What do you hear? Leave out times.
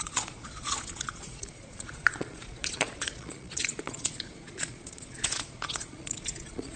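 Crisp crunching and chewing of deep-fried scorpions, a string of sharp brittle cracks as the shells are bitten and chewed.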